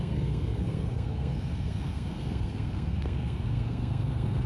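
Motorcycle engine running as it rides past, getting louder over the last second or so.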